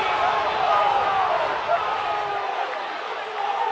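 Ballpark crowd noise: many voices mixed together that slowly die down after a run scores.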